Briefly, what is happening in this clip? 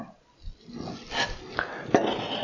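Clay and ceramic kitchen bowls being handled and set down on a wooden counter: a few knocks and clinks.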